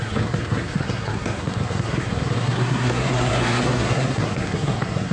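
Yamaha RX-King's two-stroke single-cylinder engine idling with a rapid, even beat, swelling slightly about three seconds in.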